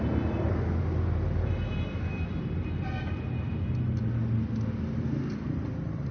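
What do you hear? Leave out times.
Steady low rumble of a running motor vehicle, street-traffic noise.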